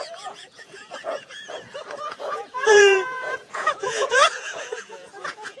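Several men shouting and exclaiming excitedly, with one loud, high, drawn-out cry about two and a half seconds in.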